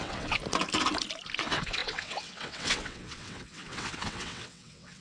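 Shallow muddy water sloshing and splashing as a person wades and gropes in it by hand; it quiets down about four and a half seconds in.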